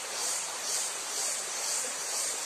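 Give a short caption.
Stream water running over a rocky bed, a steady wash.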